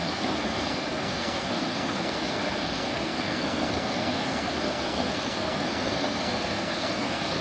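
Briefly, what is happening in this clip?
Mountain stream rushing steadily over rocks in a small cascade, a continuous even rush of water.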